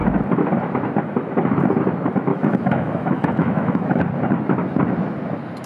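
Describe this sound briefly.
Fireworks crackling densely in rapid small pops over a rumbling echo.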